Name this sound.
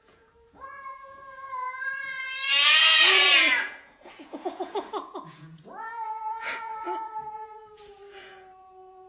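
cat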